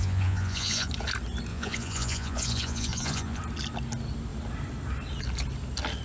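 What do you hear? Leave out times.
Phosphoric acid pouring from a plastic jug into a plastic tub over steel parts: a steady trickle and splash of liquid, with many small scattered ticks and a few sharper splashes or knocks.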